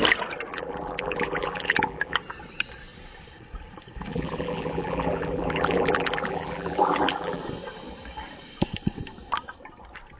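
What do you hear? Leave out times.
Scuba diver breathing underwater through a regulator.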